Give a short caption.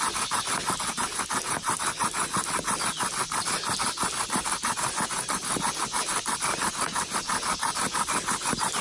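Bow drill in use: a wooden spindle, driven by a bow strung with wild dogbane cordage, spins against the hearth board, making a rhythmic squeaking, grinding rub with each back-and-forth stroke. It is the friction that builds heat toward an ember.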